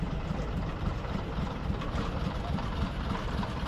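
Bus engine idling steadily with an even, low rumble.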